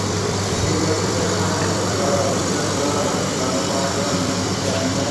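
Steady hum and hiss of dairy processing plant machinery running, such as pumps and motors, with a constant low drone and no change in level.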